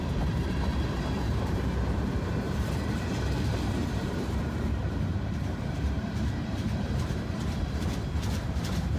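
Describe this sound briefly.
Freight cars of a mixed freight train (covered hoppers, lumber flatcars, boxcars) rolling steadily past: a continuous low rumble of steel wheels on rail with repeated clickety-clack over the rail joints.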